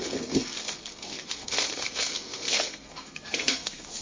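Plastic cracker sleeve crinkling and crackling as it is handled, a rapid run of small crackles.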